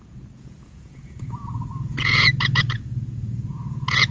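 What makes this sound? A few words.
bird chicks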